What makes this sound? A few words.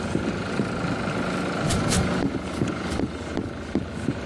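footsteps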